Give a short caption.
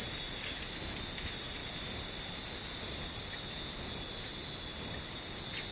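Steady, high-pitched chorus of insects trilling on and on at dusk, with no pause.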